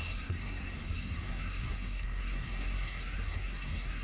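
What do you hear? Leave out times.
Yamaha outboard motor running steadily at trolling speed, a low drone with a faint high whine, over the rush of water along the hull.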